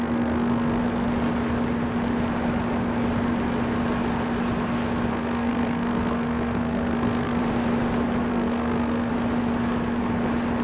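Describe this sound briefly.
Steady machine drone: a constant hum over an even rushing noise, with no change in level or pitch.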